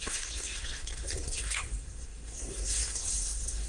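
Water poured from a plastic measuring cup onto sugar in a nonstick frying pan, trickling and splashing faintly and unevenly.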